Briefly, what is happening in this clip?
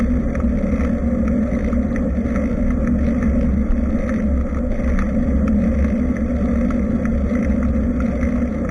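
Steady low rumble of riding noise on a bicycle-mounted camera's microphone: wind and road noise while cycling.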